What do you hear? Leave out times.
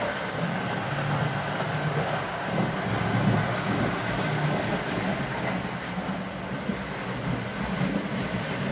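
Model train running on the layout's metal track: a steady rumble of wheels and motor.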